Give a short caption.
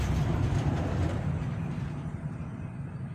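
Road traffic.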